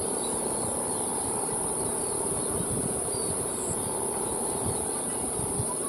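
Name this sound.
kite hummer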